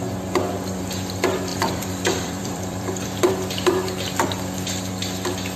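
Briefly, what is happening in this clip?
Oil sizzling around sliced ginger in a nonstick frying pan.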